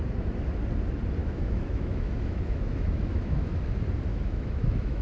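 Steady low roar of water rushing through a large dam spillway, even and unbroken, with most of its weight in the low rumble.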